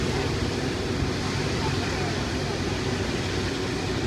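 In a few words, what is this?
jet airliner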